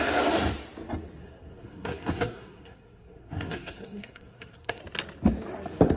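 A cardboard mailing box being folded and taped by hand: a rasping scrape of about a second at the start, then rustling, clicks and sharp knocks of cardboard and the tape dispenser against the box.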